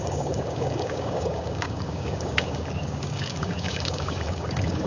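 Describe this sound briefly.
Brine boiling in an open salt pan, a steady dense bubbling as it is boiled down to crystallise salt.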